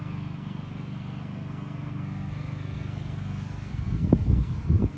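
A steady low mechanical drone, like an engine or motor running, holding one pitch throughout. Irregular low rumbles come in about four seconds in.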